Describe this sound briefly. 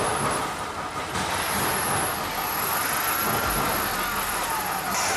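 Electric drill running with a small hole-saw bit, boring a hole through thin-walled steel box section.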